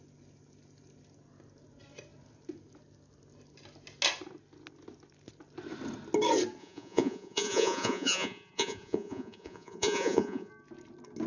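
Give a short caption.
Slotted steel spoon stirring vegetables in an aluminium pot, scraping and clanking against the pot, with the pot ringing on the strokes.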